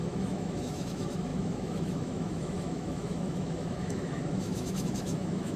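Light scratchy rubbing of fingertips working powder foundation into the skin of the face, over a steady low hum.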